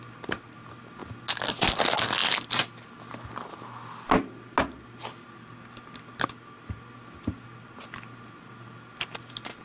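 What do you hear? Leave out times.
Apple iPhone 11 retail boxes and phones being handled on a table.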